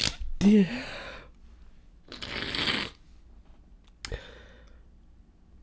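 A person stifling sneezes: a sharp, held-in burst at the start with a short voiced catch after it, a long breathy rush of air in the middle, and another short stifled burst a little after four seconds.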